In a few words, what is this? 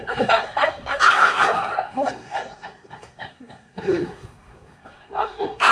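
laughter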